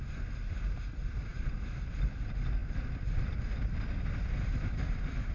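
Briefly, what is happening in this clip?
Ranger Comanche bass boat running fast over choppy water: wind rushes over the microphone and the hull slaps the waves.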